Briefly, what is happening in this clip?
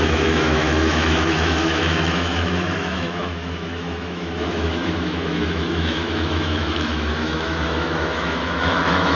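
Four speedway bikes racing, their 500 cc single-cylinder methanol engines running flat out together.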